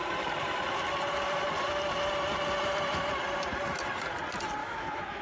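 Traxxas TRX-4 Ford Bronco RC crawler's brushed electric motor and gearbox whining steadily as it drives, with a few sharp clicks about three and a half seconds in.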